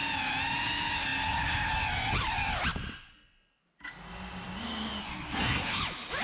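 Geprc Cinelog 35 cinewhoop's brushless motors and propellers whining, the pitch rising and falling with throttle. The sound fades out about three seconds in and cuts back in a second later, then swoops up and down quickly near the end.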